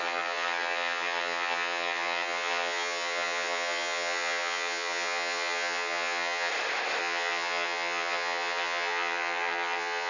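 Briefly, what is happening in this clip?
H5 series Shinkansen train pulling out from a station platform as it picks up speed.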